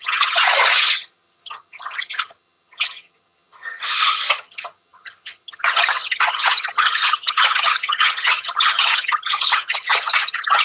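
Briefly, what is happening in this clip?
Bare hands digging in wet mud and shallow muddy water: squelching, sloshing and dripping in irregular bursts with short quiet pauses between them.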